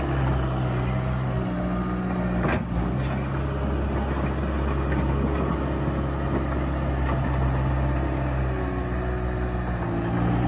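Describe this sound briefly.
Caterpillar 279C compact track loader's diesel engine running steadily, its pitch stepping up and down as the machine works.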